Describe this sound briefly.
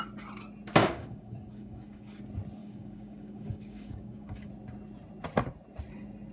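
Kitchen utensils and containers clinking and knocking on a countertop: a quick run of light clicks and clinks.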